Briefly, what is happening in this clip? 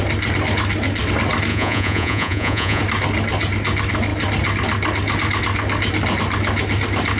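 Spinning wheel running steadily while plying yarn: a continuous mechanical whir made of fast, fine clicking, over a low steady hum.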